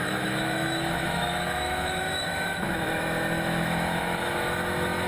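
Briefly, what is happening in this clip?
Chevrolet Camaro race car's ZZ4 small-block V8 heard from inside the cockpit under racing load. It revs up and drops back at each gear change, over and over.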